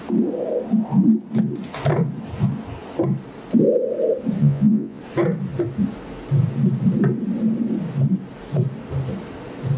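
Pulsed-wave Doppler audio from a GE LOGIQ E9 ultrasound machine sampling the main renal vein: a whooshing flow sound that swells and fades irregularly. The flow is a little bit pulsatile, because the vein lies near the inferior vena cava.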